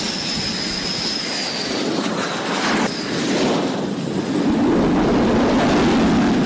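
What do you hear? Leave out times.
Jet engines of a US Navy F/A-18 Super Hornet coming aboard a carrier: a high whine falls in pitch as it approaches.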